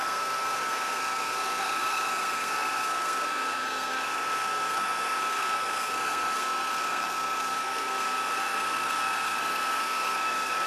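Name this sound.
hot air blower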